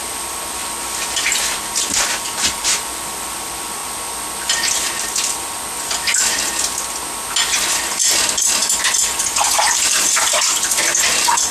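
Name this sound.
parrot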